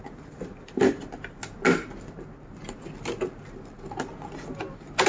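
Clear plastic box and its tape being handled and picked at: a few sharp plastic clicks and crackles about a second apart, then a louder cluster of them near the end.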